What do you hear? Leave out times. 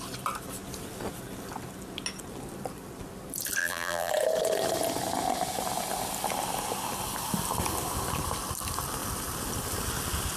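Sparkling peach soda poured from a can into a glass beer mug: a splashing pour whose tone rises as the mug fills.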